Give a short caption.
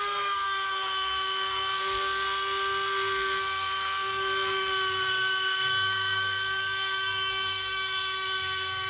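NRT-Pro 903HD mini rotary grinder running through its flexible-shaft handpiece with a steady high whine, drilling a small hole into a thick piece of wood.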